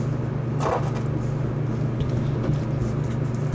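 Trading cards handled in the hands, with one brief swish about a second in and a faint click near the end, over a steady low hum.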